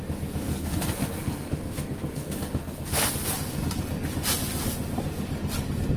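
Fishing boat's engine running with a steady low hum, with rustling and scraping of crushed ice in the fish hold, loudest twice, about three and four and a half seconds in.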